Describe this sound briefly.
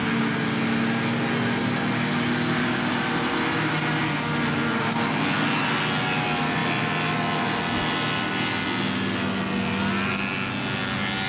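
Several racing hovercraft engines and propellers running together, their pitch rising and falling as they rev and pass.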